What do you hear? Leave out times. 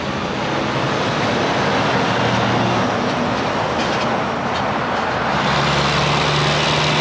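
Diesel semi-trucks driving past, engines running under tyre and road noise, one after another.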